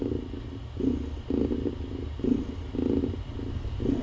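Domestic cat purring close to the microphone, in even pulses about twice a second over a steady low rumble.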